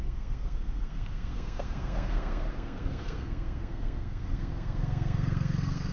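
A car running, heard from inside the cabin: a steady low rumble, with a stronger low hum swelling for a moment about four and a half seconds in.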